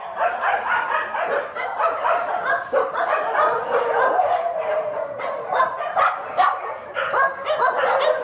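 Many shelter dogs in wire-mesh kennels barking and yipping at once, a continuous overlapping din of many voices.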